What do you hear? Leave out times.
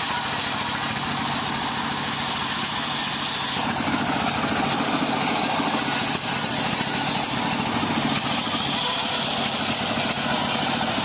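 Homemade table circular saw driven by a single-cylinder diesel engine running steadily while lamtoro (leucaena) wood is ripped into boards. The blade's cutting hiss rises and falls over the engine as each board is pushed through.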